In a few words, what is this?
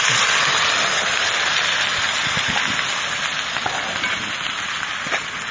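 frying pan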